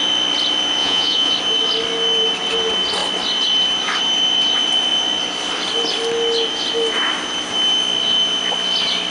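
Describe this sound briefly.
Birds chirping.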